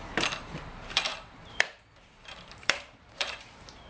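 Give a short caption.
Plastic lid being pressed down onto a plastic bucket: a series of irregular sharp clicks, snaps and creaks as the rim is worked into place.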